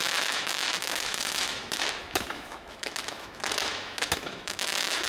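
Fireworks being set off: two long bursts of hissing and crackling, with sharp pops between them and one louder bang about halfway through.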